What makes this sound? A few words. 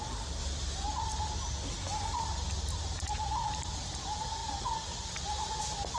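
bird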